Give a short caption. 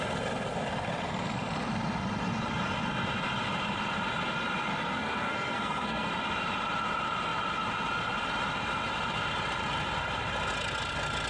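Steam locomotive passing at speed with a train of coaches.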